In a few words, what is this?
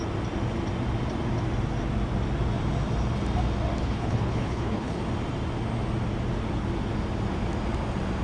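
ambulance engine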